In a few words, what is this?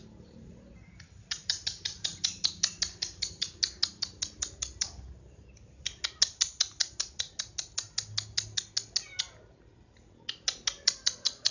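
cat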